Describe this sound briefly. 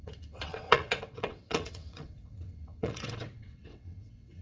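Metal wrench clicking and clinking against bolts and fuel-line fittings.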